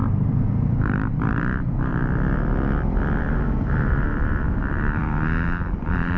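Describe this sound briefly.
Motorcycle engine running while riding.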